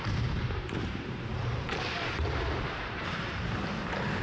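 Ice hockey play: skates scraping across the ice over a steady rink hiss, with a few sharp clacks of sticks and puck, about 1 s, 2 s and 2.3 s in.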